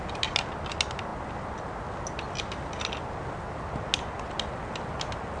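Mauser M18 bolt-action rifle being loaded by hand: scattered sharp clicks of cartridges and the rifle's action being handled, a small cluster near the end, over steady background noise.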